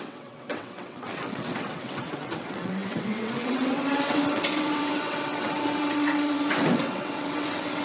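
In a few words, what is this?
garbage truck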